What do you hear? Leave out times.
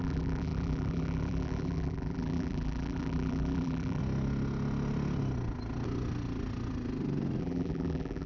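ATV engine running as the four-wheeler is ridden. It starts with a rapid, even putter.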